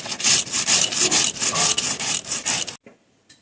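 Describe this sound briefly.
Stone muller (nora) rubbed back and forth on a flat sil grinding stone, crushing soaked mustard seeds with poppy seeds and green chillies into a paste: a rapid, gritty, rhythmic scraping.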